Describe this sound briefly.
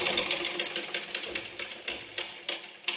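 Black straight-stitch sewing machine stitching cloth: a fast steady rattle of the needle and mechanism with a steady hum.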